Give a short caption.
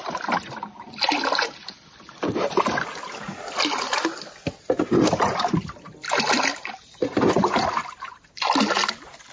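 Canoe being paddled.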